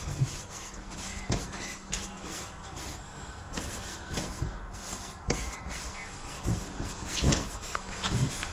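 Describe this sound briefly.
Scattered light knocks and scuffs over a steady low background noise.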